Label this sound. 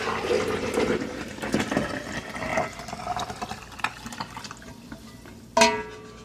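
pouring liquid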